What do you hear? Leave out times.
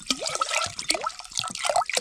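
Water splashing and sloshing in a cooking vessel.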